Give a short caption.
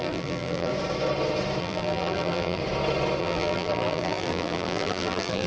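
Diesel engines of road-paving machinery, an asphalt paver and a tandem road roller, running steadily with a broad mechanical clatter, slowly getting quieter.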